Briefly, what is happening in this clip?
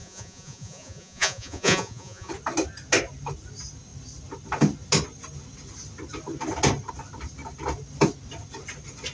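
Irregular light clicks and ticks of a hand screwdriver turning the mounting screws of a plastic lampholder fixture into a ceiling electrical box, with a few sharper knocks.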